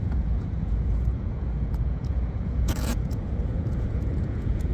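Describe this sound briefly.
Steady low outdoor rumble.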